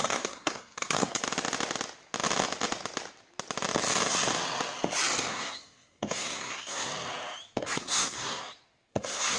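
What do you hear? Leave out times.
Epic Fireworks Mad Moth 25-shot, 18 mm bore firework barrage firing.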